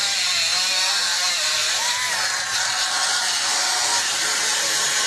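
Air-powered grinder running steadily as it cuts into the metal hub of a condenser fan blade, its pitch wavering as it bites into the metal.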